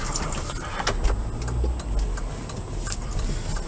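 A car's turn-signal indicator clicking in a steady tick-tock, about one pair of clicks a second, as the car turns onto a side street. Low rumble of the engine and tyres in the cabin runs underneath.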